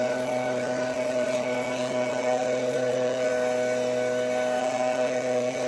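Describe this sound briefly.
Gas backpack leaf blower running steadily, a constant engine drone with no change in pitch, blowing debris off roof shingles.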